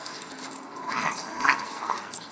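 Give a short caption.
Two small dogs scuffling and scrabbling through dry fallen leaves while playing.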